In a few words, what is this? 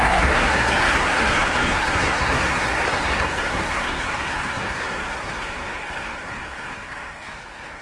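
applause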